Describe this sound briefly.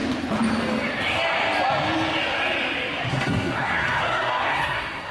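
Balls bouncing and thudding on a sports-hall floor at irregular intervals, mixed with players' voices, all echoing in a large gymnasium.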